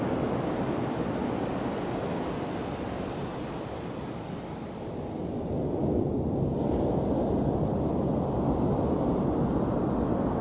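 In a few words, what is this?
surf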